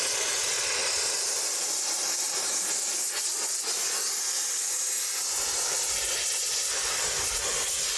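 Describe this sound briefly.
Two-valve gas welding torch burning with a steady, loud hiss as its flame is played over beef hooves to singe them.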